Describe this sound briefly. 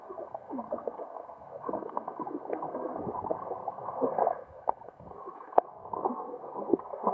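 Muffled underwater gurgling and sloshing picked up by a camera's microphone submerged in shallow sea water, swelling and fading unevenly.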